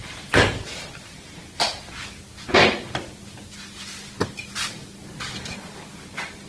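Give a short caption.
Sharp plastic clicks and knocks from a car's interior door trim being pried and pulled loose by hand, the trim pieces and clips coming away.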